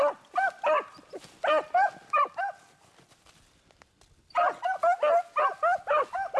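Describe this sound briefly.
A pack of beagles giving tongue on a rabbit's track in quick, overlapping yelps and barks.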